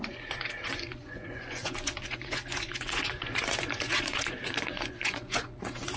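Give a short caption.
A clear plastic packaging bag crinkling and rustling as it is handled and opened.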